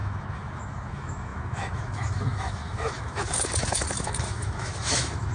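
Golden retriever moving about, its metal collar tag jingling in two short bursts about three and a half and five seconds in, over a steady low hum.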